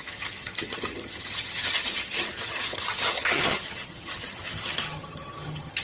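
Bubble wrap and a clear plastic sleeve being pulled off a small box by hand: crinkling and rustling, loudest a little past the middle as the bubble wrap comes free, then softer plastic crinkles and a light tap near the end.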